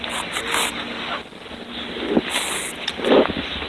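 Soft footsteps and rustling handling noise from a handheld camera being carried through a garden, with a small sharp click a little over two seconds in.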